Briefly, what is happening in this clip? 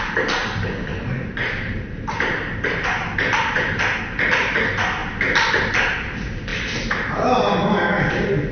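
Table tennis rally.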